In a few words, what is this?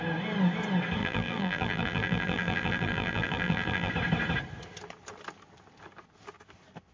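car engine starter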